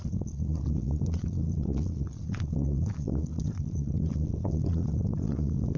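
Loud, steady rumble of wind buffeting a handheld camera's microphone while walking outdoors, with irregular clicks and knocks from footsteps and handling.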